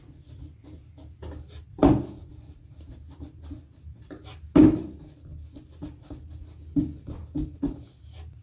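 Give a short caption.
Wooden rolling pin rolling out dough on a wooden board.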